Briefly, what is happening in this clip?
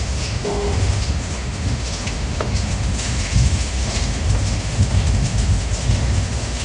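Steady rain-like patter: a dense crackling hiss that runs without a break.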